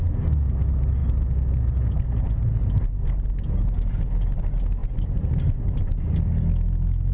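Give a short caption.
Turbocharged 2.2 L Ecotec L61 four-cylinder of a 2005 Chevrolet Cobalt with a ZZP Borg Warner S256 turbo kit, heard from inside the cabin while driving.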